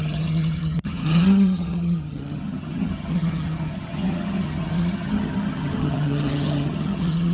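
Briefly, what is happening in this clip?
Lamborghini Aventador LP700-4's V12 idling steadily through an Armytrix header-back valvetronic exhaust, with a series of short throttle blips that rise and fall in pitch.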